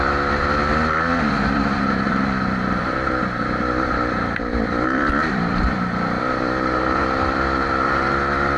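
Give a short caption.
Honda CRF150R dirt bike's four-stroke single-cylinder engine running under way, its pitch climbing and falling back several times as the rider accelerates and shifts.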